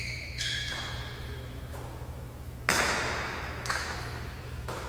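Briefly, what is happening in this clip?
A jai alai pelota striking the court walls and floor during a rally, about eight sharp echoing cracks that ring on in the hall.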